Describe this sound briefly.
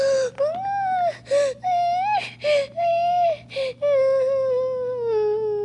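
A high-pitched voice making a string of drawn-out, wavering wailing cries in imitation of a monster's screech.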